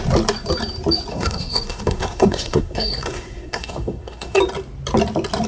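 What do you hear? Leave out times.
Hand wire whisk beating a runny batter of eggs, sugar, oil and yogurt in a glass bowl.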